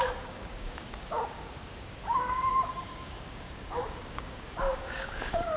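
Hunting dog whining: a run of short high whines with a couple of longer held ones, some falling in pitch.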